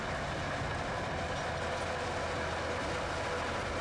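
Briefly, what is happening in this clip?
Shantui DH17B2 crawler bulldozer's diesel engine running loud and steady as the machine works.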